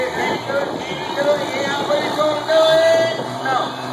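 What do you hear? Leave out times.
Onlookers' voices and shouts over a pickup truck's engine running hard under load as it ploughs through a mud bog pit.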